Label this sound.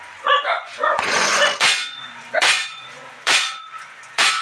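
hammer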